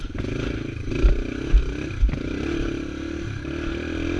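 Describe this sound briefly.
Yamaha TT-R230 dirt bike's single-cylinder four-stroke engine running on a rough trail, its revs rising and falling with the throttle.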